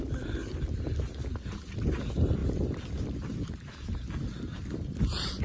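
Strong wind buffeting the phone's microphone, a rough, gusting low rumble that rises and falls in level, with a short sharper burst a little after five seconds in.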